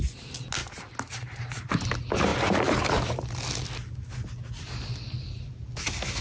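Clear plastic toiletry pouch rustling and crinkling as a sunscreen tube is pushed in and the pouch is handled into a suitcase, with a few light clicks. The handling noise is busiest about one and a half to two and a half seconds in.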